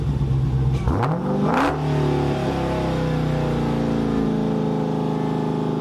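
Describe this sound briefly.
Dodge Challenger SRT Hellcat Redeye's supercharged 6.2-litre Hemi V8 on its factory exhaust, started up.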